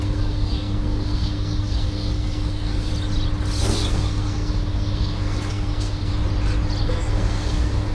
Maghtab, Naxxar, Malta - recycling station, landfill site
migrant and local workers sorting garbage at one of the rare recycling sites. this one is located near a huge landfill in the north of Malta, a highly controversial project. Almost all waste of Malta goes here, but the disposal is not safe, according to EU assessment, poisonous fluids etc. are migrating into the ground, water and sea.
(SD702, DPA4060)